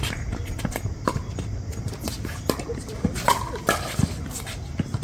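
Pickleball paddles striking a plastic pickleball during a rally: a series of sharp pops at uneven intervals, the loudest about three and a half seconds in.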